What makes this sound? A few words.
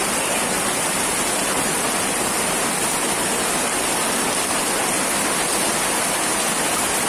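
rain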